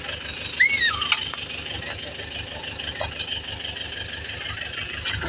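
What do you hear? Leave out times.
A tractor engine running steadily with a pulsing low rumble.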